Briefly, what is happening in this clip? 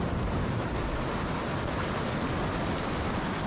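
Ocean surf washing against coastal rocks, a steady rushing with wind buffeting the microphone.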